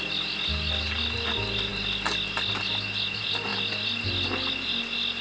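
Crickets calling steadily: a continuous high trill with a pulsing chirp just above it.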